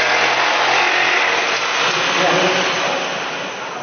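Electric jigsaw running and cutting through a thin wooden board, a steady loud sawing noise that fades near the end as the cut finishes.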